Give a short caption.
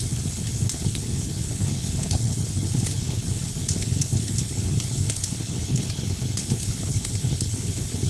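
Damp firewood burning in a fireplace: the wood hisses steadily, with frequent sharp crackles and a low rumble underneath.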